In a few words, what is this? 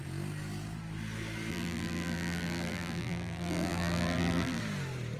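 ATV engine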